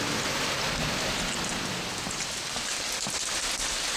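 Steady rain falling, an even hiss, with a few sharp ticks of drops landing near the end.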